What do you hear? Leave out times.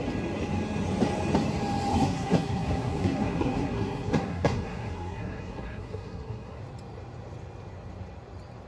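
Comeng electric suburban train passing close by, its wheels clicking over the rail joints under a steady rumble and a thin high whine.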